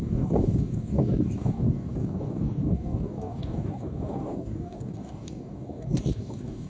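Wind buffeting the microphone in gusts, a low rumble that swells and drops, over small waves lapping against the shoreline rocks.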